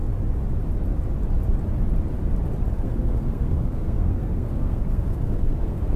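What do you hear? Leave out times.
Steady rushing noise, heaviest in the low rumble and thinning toward the top, like rain with thunder.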